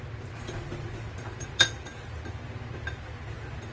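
One sharp clink against a ceramic bowl about two seconds in, as olive oil is poured into it from a glass bottle, over a steady low hum.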